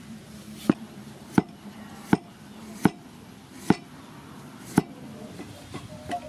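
Cleaver slicing peeled ginger on a thick wooden chopping block: six sharp chops, roughly one every three-quarters of a second.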